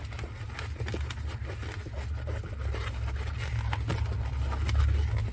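Inflated latex 260 modelling balloon being twisted into bubbles by cloth-gloved hands: irregular rubbing and scratchy handling noise, many short scrapes and creaks, over a low rumble.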